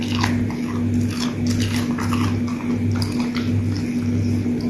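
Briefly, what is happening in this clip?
An Australian shepherd crunching and chewing a piece of raw carrot.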